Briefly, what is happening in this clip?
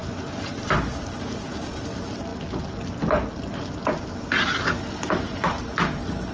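Ground beef and tomato sauce sizzling in a pot on the stove while a wooden spoon stirs it.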